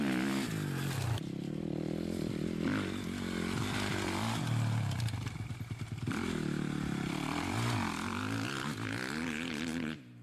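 Dirt bike engine revving as it is ridden hard, its pitch climbing and falling repeatedly with the throttle and gear changes. It cuts off about ten seconds in.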